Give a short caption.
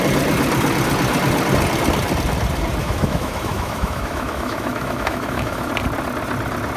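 Magirus Deutz 330-30's air-cooled V8 diesel engine idling steadily.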